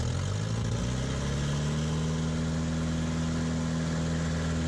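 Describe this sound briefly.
Pitts S-1S aerobatic biplane's engine and propeller at low power.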